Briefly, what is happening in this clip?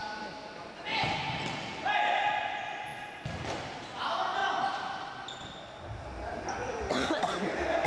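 Futsal ball being kicked and bouncing on an indoor court, with players' shouts echoing in a large hall.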